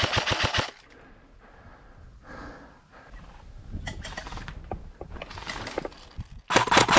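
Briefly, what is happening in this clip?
Airsoft electric rifle firing on full auto.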